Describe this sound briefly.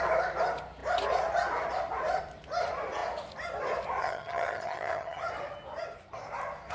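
Dogs barking, several at once and overlapping, without a break.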